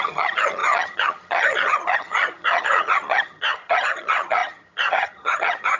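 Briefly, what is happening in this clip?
Several dogs barking over and over in quick short barks, with only brief pauses.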